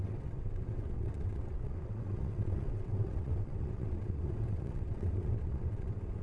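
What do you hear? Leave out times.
A car driving along the road: a steady low rumble of tyres and engine, swelling slightly at times.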